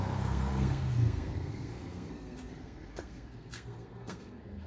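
A motor vehicle's engine rumbling close by, loud for the first second and a half and then fading into general street background. A few sharp clicks follow later.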